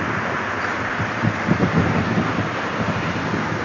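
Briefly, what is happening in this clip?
Wind rushing steadily over the microphone.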